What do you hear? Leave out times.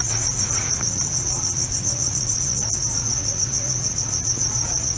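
A high, unbroken insect trill, finely pulsing and even in level throughout, over a low steady hum.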